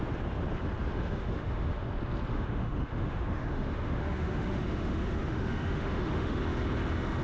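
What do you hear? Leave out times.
Honda Super Cub C125's single-cylinder engine and exhaust on the move, with wind noise over the microphone.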